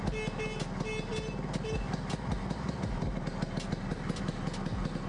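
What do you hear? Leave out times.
Yamaha RX100's two-stroke single-cylinder engine idling steadily.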